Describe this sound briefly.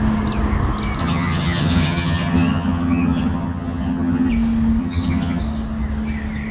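Wild birds chirping and calling, many short calls overlapping, over a low outdoor rumble.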